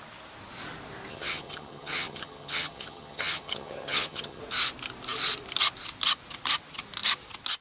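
Hand trigger spray bottle being squeezed repeatedly, a quick series of short hissing sprays about one every two-thirds of a second.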